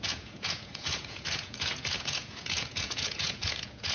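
Crumpled wax paper dabbed repeatedly onto wet paint on paper, a soft crinkly tap about two or three times a second.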